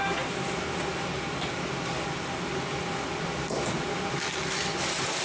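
A low steady hum of a quiet room, a single knock near the middle, then crinkling of brown packing paper in a cardboard shipping box near the end.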